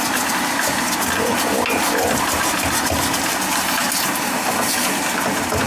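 Gloved hands handling the housing of a Riello oil burner on a furnace: a sharp click about two seconds in and a few lighter ticks, over a steady low hiss.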